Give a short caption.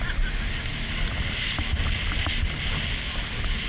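A small boat under way at sea: steady rushing of water and wind on the microphone with a low rumble.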